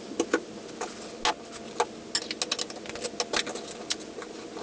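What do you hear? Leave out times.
Irregular metallic clicks and clinks of steel parts being handled: a valve spring compressor being levered on a Porsche M96 cylinder head as valve springs, retainers and collets are released.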